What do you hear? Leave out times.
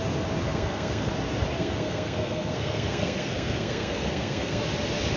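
Ocean surf breaking and washing up the beach, a steady rushing noise that swells and eases as each wave comes in. A faint steady tone slowly falls in pitch across most of the clip.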